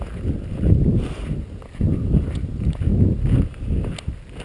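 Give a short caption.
Footsteps of a person and a leashed dog on a gravel road.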